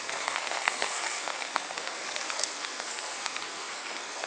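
Steady rain falling on still water: an even hiss dotted with the small ticks of single drops, a few of them sharper.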